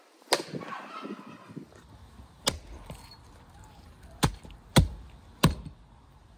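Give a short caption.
Small axe chopping through raw beef ribs on a wooden stump: about a dozen sharp chops at uneven intervals, with pauses between them. Short high animal calls come and go.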